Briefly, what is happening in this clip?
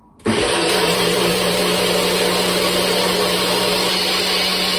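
NutriBullet personal blender: a few knocks as the cup is pushed onto the base.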